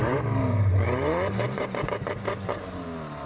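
Car engine being revved in the lot, its pitch climbing and dropping several times, with a run of sharp pops between the revs.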